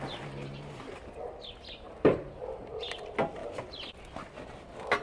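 Small birds chirping over and over in short high notes. A low pitched sound fades out in the first second, and a few loud sharp cracks come about two seconds in, again a second later, and as a quick cluster near the end.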